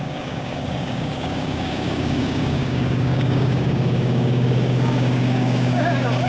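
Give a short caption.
Motorboat engine running steadily while towing a hydrofoil rider, with wind and water noise; the engine note shifts abruptly a couple of times.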